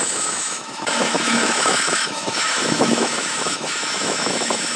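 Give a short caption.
A turning chisel cutting into a wooden blank spinning on a wood lathe: a continuous scraping cut, broken by many short dips as the tool's pressure eases and bites again.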